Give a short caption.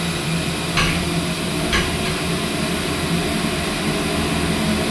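CNC milling machine running with a steady hum, a few light clicks over it, as a tool is measured against the tool-length probe.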